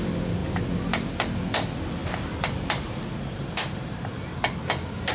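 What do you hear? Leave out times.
A steel rod, used as a drift, knocking down through the hollow boss of a Honda Vario CVT pulley to drive out its bearing.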